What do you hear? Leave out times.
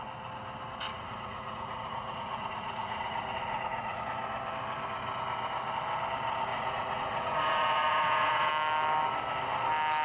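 Soundtraxx Tsunami sound decoders in HO scale EMD F7 diesel locomotives playing the diesel engine sound, growing steadily louder as the locomotives approach. Two long horn blasts sound.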